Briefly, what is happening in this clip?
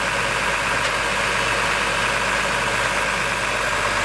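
Case IH Maxxum 125's 6.7 L six-cylinder turbo diesel engine running steadily at idle.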